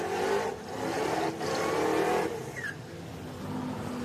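Drag-racing SUV doing a burnout: the engine revs high while the rear tyres spin and hiss. The sound dips briefly twice. About three seconds in it drops to a lower, steadier engine note.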